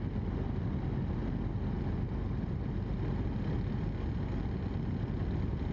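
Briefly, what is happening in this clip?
A Nanchang CJ-6's nine-cylinder radial engine and propeller droning steadily in flight, heard from a camera on the wing.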